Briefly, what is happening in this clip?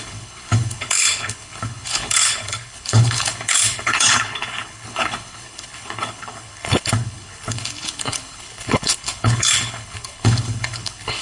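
Ratcheting wrench clicking in short, irregular bursts as it turns the forcing screw of a pulley puller, pressing the pulley off a power steering pump shaft.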